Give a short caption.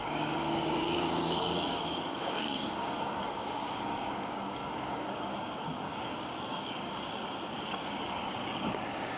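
Heavy diesel engines of a Caterpillar excavator and a dump truck at work on a dirt-loading site, a steady low rumble.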